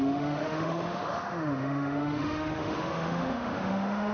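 Cars driving past one after another, a Hyundai Genesis Coupe and then a Nissan Maxima, their engines running at moderate revs. One engine note drops about one and a half seconds in, and another rises near the end.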